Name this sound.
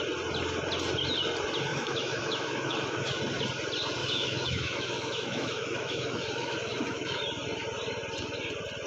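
vehicle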